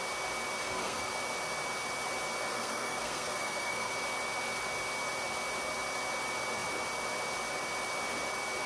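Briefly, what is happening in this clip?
Electric blower running with a steady rushing noise and a thin high whine, unchanging throughout.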